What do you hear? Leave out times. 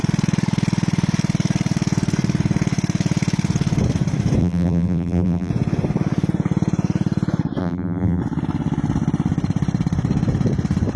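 A small engine running steadily throughout.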